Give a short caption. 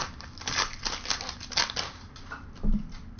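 Foil trading-card pack wrappers crinkling and tearing as packs are opened and cards handled, in irregular bursts.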